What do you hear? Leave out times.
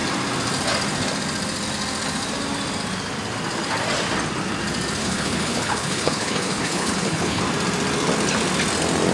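Komatsu PC200 hydraulic excavator's diesel engine running as it digs.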